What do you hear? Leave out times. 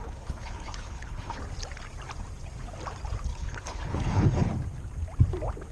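Lake water lapping and splashing around a kayak as it is paddled, with a few sharp knocks.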